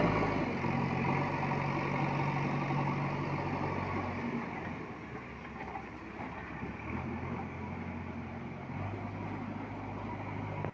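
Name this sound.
backhoe loader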